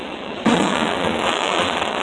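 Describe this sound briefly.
Aerial firework shells bursting overhead.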